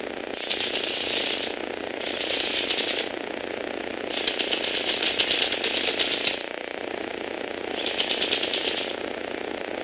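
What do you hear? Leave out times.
A motorized Lego Technic walking vehicle's small electric motor whirring steadily through its plastic gears.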